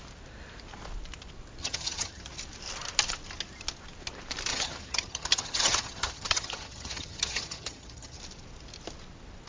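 Dry cut branches and leaves crackling and rustling irregularly as a pile of brush is disturbed, with a few louder snaps of twigs.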